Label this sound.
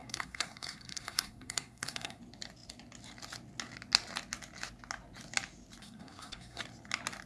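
paper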